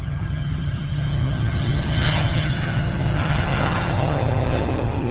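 Jet airliner passing: steady engine noise with a faint high whine swells up, is loudest in the middle, and fades near the end.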